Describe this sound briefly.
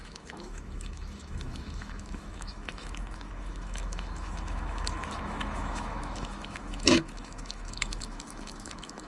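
Kittens chewing and smacking on wet cat food close to the microphone, with many small wet clicks. A few sharp knocks stand out.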